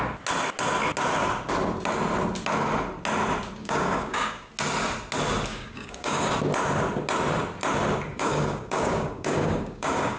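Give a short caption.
A steady rushing hiss.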